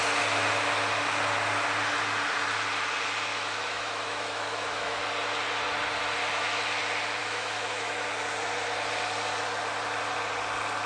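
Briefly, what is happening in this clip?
Ford 9700 tractor's 6.6-litre (401 cu in) six-cylinder diesel running steadily under plowing load, pulling a five-bottom moldboard plow.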